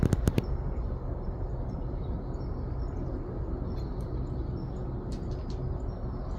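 Outdoor rural ambience: a steady low background hum with faint, short bird chirps scattered throughout. A quick run of sharp clicks comes just after the start.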